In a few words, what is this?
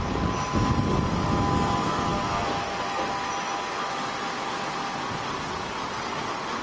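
diesel railcar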